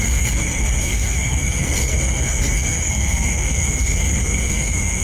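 Crickets trilling steadily in an unbroken night insect chorus, with a low rumble underneath.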